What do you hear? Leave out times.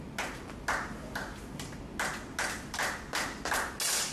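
Scattered hand claps that build into a round of applause from a small crowd.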